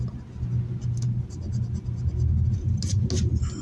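A coin scratching the coating off a paper scratch-off lottery ticket: faint, with a few sharper scrapes about three seconds in.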